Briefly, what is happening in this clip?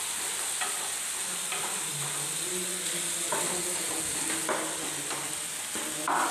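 Spice-coated pieces frying in hot oil in a frying pan: a steady sizzle, with a spatula stirring and scraping through them and a few sharp clicks of the spatula against the pan.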